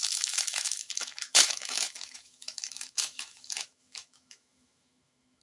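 Foil wrapper of a trading card pack crinkling as it is torn open and handled, with one sharp, loud crackle about one and a half seconds in. The crinkles thin out and stop a little after four seconds.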